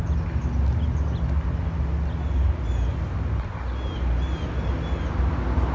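A low, steady rumble with a small bird chirping a few short, falling notes in the second half.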